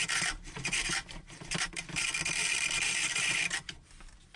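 A metal file scraping against the rim of a metal faceplate spinning on a foot-powered lathe, truing the rim round. The rasping comes in uneven bursts and stops about three and a half seconds in.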